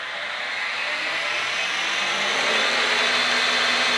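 Colt 350 midi wood lathe running up under its frequency converter's slow start, motor and spinning spindle whirring steadily louder as the speed climbs from about 500 to over 3,300 rpm.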